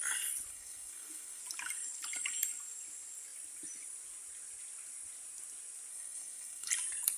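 Water splashing and trickling in short spurts as small tilapia are tipped out of a plastic tub into a pond: about half a second in, around one and a half to two and a half seconds in, and again near the end, over a faint steady high hiss.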